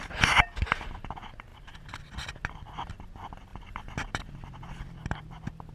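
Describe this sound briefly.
Honda dirt bike riding past on a dirt track.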